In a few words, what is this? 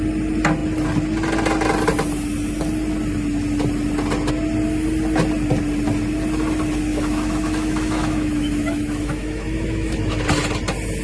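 backhoe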